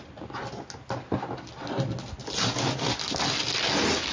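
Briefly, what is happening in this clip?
Packing tape being cut and torn off a cardboard shipping box, with crinkling, scraping and knocks as the box is handled.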